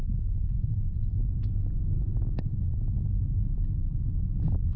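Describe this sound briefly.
Car driving, heard from inside the cabin: a loud, steady low rumble of road and engine noise.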